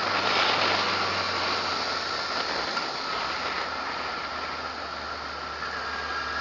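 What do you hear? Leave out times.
Yamaha XJ6S inline-four engine running at road speed under heavy wind rush on the bike-mounted camera, with a steady engine whine.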